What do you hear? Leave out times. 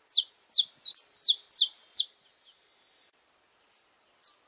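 Saffron finch singing.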